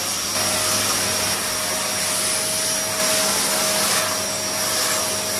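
Canister vacuum cleaner running steadily as its upholstery nozzle is drawn over velvet furniture; a steady whine joins the motor noise about half a second in.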